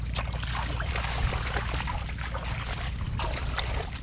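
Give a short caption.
Hands splashing and sloshing in shallow muddy field water in irregular bursts while groping for fish.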